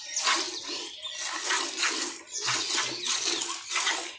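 Milk squirting from a cow's teats into a vessel as she is milked by hand, a rhythmic hiss of streams at about two to three squirts a second.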